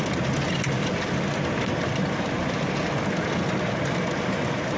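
Vehicle engine and tyre noise heard from inside the cabin while driving along a rough dirt road: a steady low hum, with one short click about a second in.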